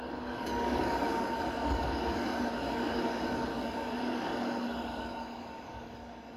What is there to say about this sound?
Soundscapes > Urban
ratikka15 copy
The tram driving by was recorded In Tampere, Hervanta. The sound file contains a sound of tram driving by. I used an Iphone 14 to record this sound. It can be used for sound processing applications and projects for example.